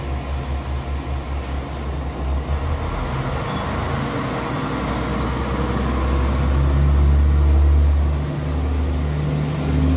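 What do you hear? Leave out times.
A train moving slowly past the platform. First there is a low pulsing rumble.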